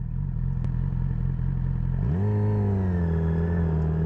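Yamaha YZF R6's 600cc inline-four engine running at low revs, then about two seconds in the revs rise quickly and hold at a higher, steady pitch as the bike pulls away.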